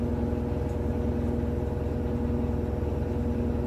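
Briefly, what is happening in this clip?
Electrolux top-load washing machine in its spin cycle, spin-drying sneakers.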